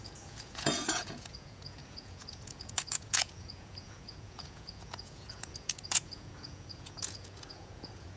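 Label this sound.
pouring water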